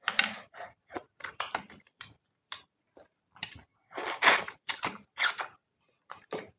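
Close-miked eating sounds: fingers picking through a curried fish head on a steel plate and chewing, an irregular run of short clicks and smacks, loudest about four to five seconds in.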